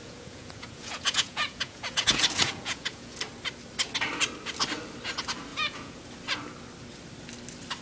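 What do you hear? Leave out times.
Zebra finches calling: many short, repeated beeping calls, some in quick runs of two or three.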